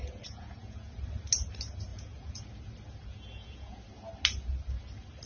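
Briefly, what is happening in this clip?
Hot oil sputtering around a kofta ball deep-frying: a dozen or so faint, sharp pops and crackles at irregular intervals.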